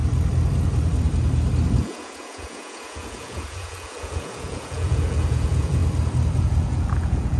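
5.7-litre Hemi V8 of a 2013 Ram 1500 idling smoothly, heard with the hood open. The low rumble drops away for a few seconds about two seconds in, then comes back.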